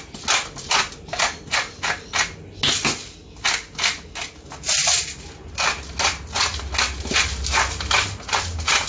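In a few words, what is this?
spice grinder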